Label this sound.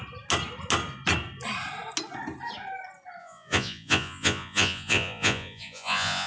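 hand tool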